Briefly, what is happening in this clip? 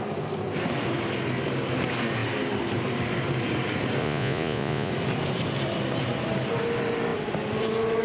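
V8 Supercar racing engines (Holden Commodore and Ford Falcon, 5-litre V8s) running hard on track, the engine note climbing and stepping down through gear changes.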